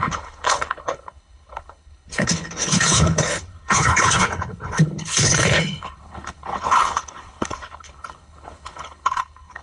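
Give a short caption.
A packet of cheddar cheese pretzels from the ration being handled.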